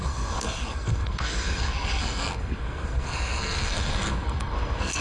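Wind rumbling on the microphone, with two sharp clicks about half a second and one and a half seconds in, and two stretches of soft hissing.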